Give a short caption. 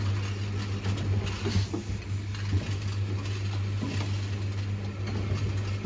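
A fully automatic plastic corner-connector screw assembly machine running in production.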